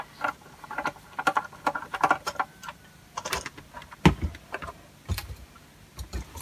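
Screwdriver backing a too-long screw out of a painted R2-D2 model part, with quick small clicks and rattles, then a few knocks as the part and tools are handled, the loudest about four and a half seconds in.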